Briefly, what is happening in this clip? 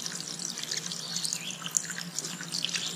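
Small pond waterfall trickling and splattering over a rock: a faint, steady patter of water with many small drips.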